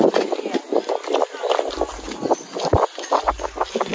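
Footsteps knocking on a wooden footbridge: a quick, irregular run of knocks, with one louder thump about three seconds in.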